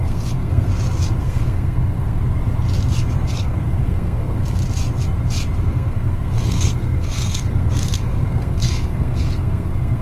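Straight razor scraping through lathered stubble in short strokes: some fifteen brief, crisp rasps at irregular spacing, closest together about six and a half to nine and a half seconds in.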